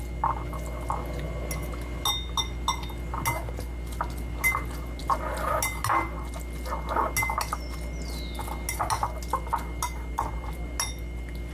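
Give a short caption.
Metal fork clinking and scraping against a ceramic bowl while mixing flaked tuna.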